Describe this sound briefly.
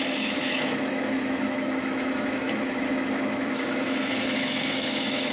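Wood lathe running with a steady motor hum while a turning tool cuts the spinning pecan bowl blank.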